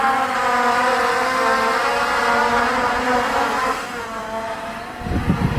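Quadcopter's four brushless motors (Avroto 770kv, on a 4S pack) and propellers in flight, a steady multi-tone whine that is loudest at first and fades after about four seconds as the craft moves away. A low rumble comes in near the end.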